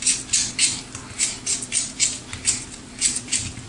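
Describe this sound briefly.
Knife cutting a peeled ripe plantain held in the hand into small chunks.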